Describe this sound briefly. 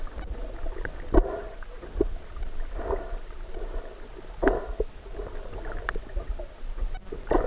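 Muffled underwater sound picked up by a submerged camera.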